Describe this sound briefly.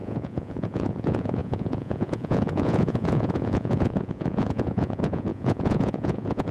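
Wind rushing over the microphone of a moving motorcycle, with the motorcycle's engine running underneath.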